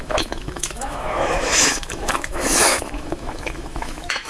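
Close-miked chewing and biting of a chunk of glazed braised meat, with many sharp wet mouth clicks and smacks and two longer noisy smacking stretches around the middle.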